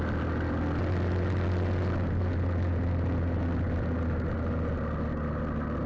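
Motorcycle engine running steadily at an even pitch while riding, picked up loud and close by a camera mounted on the bike, over a dense rushing noise.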